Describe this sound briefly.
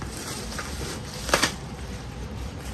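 Bubble wrap and plastic rustling and crinkling as a wrapped part is handled.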